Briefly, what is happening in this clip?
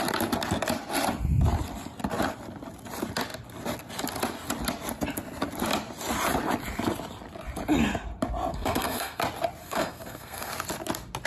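Cardboard-and-plastic toy packaging being handled and cut open with scissors: rustling, crinkling and many small clicks and snips.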